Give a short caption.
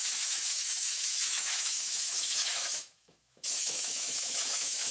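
Compressed air from an air compressor's blow gun hissing loudly in long blasts as it blows dust out of an old PC case.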